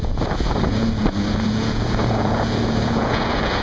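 Jet ski running at speed over choppy water: a steady engine hum, settling from about a second in, under heavy wind buffeting on the microphone and the rush of spray off the hull.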